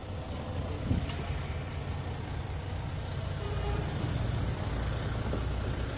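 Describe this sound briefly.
Isuzu FVR truck's six-cylinder diesel engine running at idle, a steady low rumble.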